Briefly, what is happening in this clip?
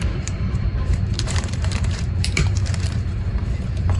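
Red-handled cutters snipping through the old, original rubber boot of a Mercedes CV axle joint: a few sharp snips.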